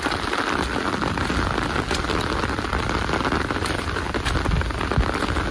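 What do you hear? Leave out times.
Steady rain falling, a constant hiss dotted with scattered individual drops ticking.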